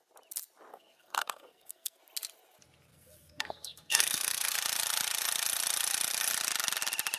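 Clicks and knocks of the tool being set on the nut, then, about four seconds in, the ONEVAN 3100 Nm brushless cordless impact wrench hammering hard and fast on a seized, rusted wheel-hub nut for about three and a half seconds before stopping suddenly.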